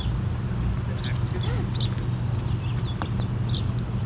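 Small birds chirping over a steady low hum, with one sharp click about three seconds in as a putter strikes a golf ball.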